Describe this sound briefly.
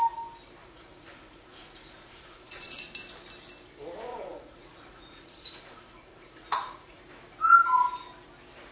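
African grey parrot whistling.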